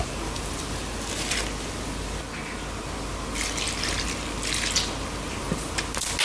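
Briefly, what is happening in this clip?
Chef's knife chopping green onions and carrots on a wooden cutting board.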